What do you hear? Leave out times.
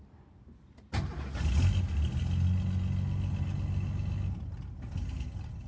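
1962 Mercury Comet's straight-six engine starting from cold.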